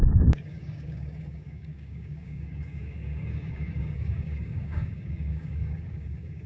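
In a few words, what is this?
wind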